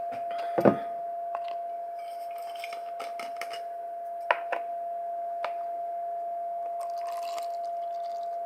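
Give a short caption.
Whisky bottle being handled and whisky poured into a thin plastic cup: a few light clicks and knocks with soft scraping and a quiet trickle, over a steady faint high-pitched hum.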